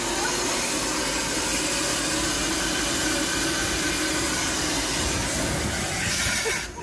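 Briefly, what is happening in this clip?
Self-service vacuum hose station running after its on button is pressed.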